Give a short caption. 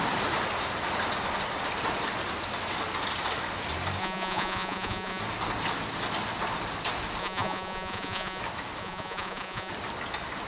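Heavy hail and rain pelting pavement and the ground in a dense, steady hiss.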